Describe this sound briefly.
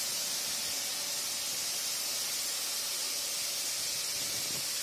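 High-pressure car-wash pump running with its water jet spraying: a steady loud hiss over a low, even motor hum.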